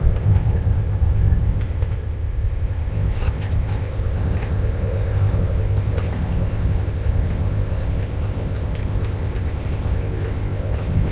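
Off-road vehicle driving over rough ground and wading into a fast river, heard from inside the cab: a steady low rumble of engine and running gear that grows louder about three and a half seconds in.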